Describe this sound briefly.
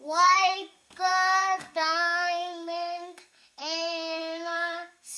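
A young girl singing a slow tune in about six long, held notes with short breaks between them.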